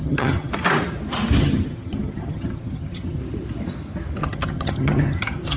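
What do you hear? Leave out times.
Irregular light clicks and knocks.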